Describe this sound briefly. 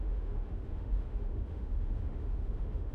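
Car pulling away and accelerating.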